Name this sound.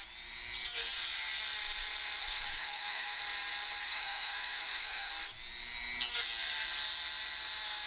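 rotary tool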